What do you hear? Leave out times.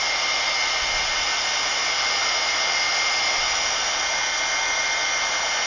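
Craft heat tool blowing steadily, a constant rush of air with a faint high whine, drying wet acrylic paint and distress stain on a tag.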